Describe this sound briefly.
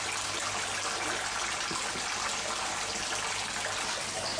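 Water splashing and trickling steadily as a pumped stream sprays from holes drilled in a pipe onto filter matting in a homemade koi-pond bakki shower and pours out of its outlet pipe into the pond, with a steady low hum underneath.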